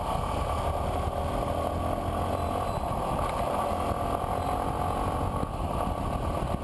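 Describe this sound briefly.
Enduro dirt bike engine running under way, loud and steady, its pitch wavering up and down with the throttle.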